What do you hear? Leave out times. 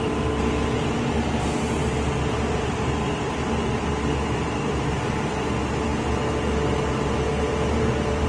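Horyong PE700 66 m ladder-lift truck running steadily.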